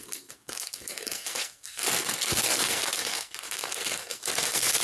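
Plastic zip-lock bags of diamond-painting drills crinkling as they are handled and rummaged through. A few sharp crackles come first, then continuous dense crinkling from about two seconds in.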